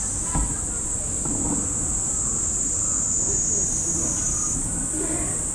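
A steady, high-pitched chorus of insects, with faint voices in the background.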